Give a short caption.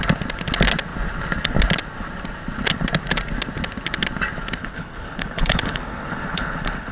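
Off-road motorcycle ridden over a rough dirt trail: irregular knocks and rattles as the bike and its onboard camera jolt over bumps.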